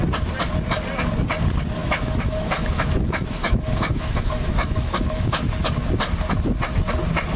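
Steam traction engine working under load as it hauls a trailer of logs, its exhaust beating in a quick, even rhythm of about five beats a second over a steady low rumble.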